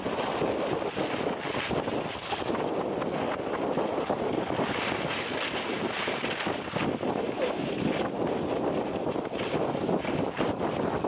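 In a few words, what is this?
wind and snow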